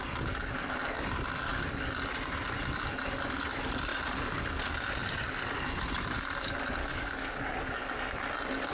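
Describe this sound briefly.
Mountain bike riding a dirt trail, picked up on a GoPro action camera: a continuous rush of tyre and wind noise on the microphone, with small rattles and knocks from the bike.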